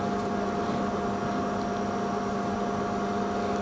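Small electric motor running at a steady speed, a steady hum with a faint whine over it.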